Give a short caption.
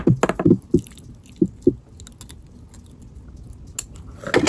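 Light handling noises at a fly-tying vise.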